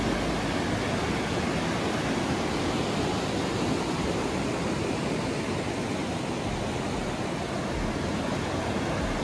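Fast glacial meltwater river rushing steadily over rocks and rapids.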